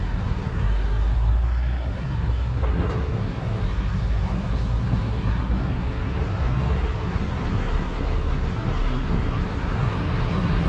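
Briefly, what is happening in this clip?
City street traffic.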